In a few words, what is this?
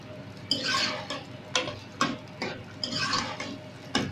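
stirring spoon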